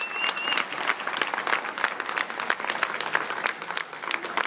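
Audience applauding: many hands clapping in a dense, steady patter, with a brief high tone in the first second.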